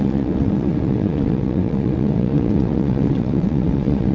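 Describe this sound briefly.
Steady cabin noise of an Airbus A320-216 descending on approach to land, heard from inside the cabin near the wing: the CFM56 turbofan engines running with the rush of airflow, an even low rumble with a faint steady hum.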